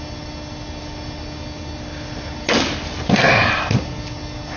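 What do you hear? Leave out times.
Sword blades cutting through targets on stands.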